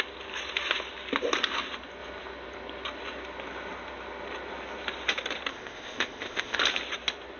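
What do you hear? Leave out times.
Crinkling and rustling of a foil seed pouch being handled and turned over.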